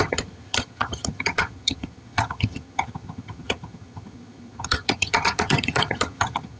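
Typing on a computer keyboard: irregular key clicks in short runs, with a brief pause about three and a half seconds in and another near the end.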